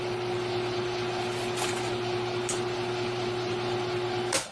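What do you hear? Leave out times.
Grizzly G1007 mill-drill running with a steady hum as a twist drill bores 6061 aluminum bar.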